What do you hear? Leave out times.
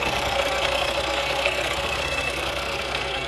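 Freshly rebuilt Suzuki DS80's small two-stroke single idling through a Polini exhaust, running steadily.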